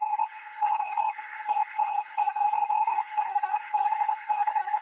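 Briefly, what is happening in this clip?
Morse-code beeping over radio static.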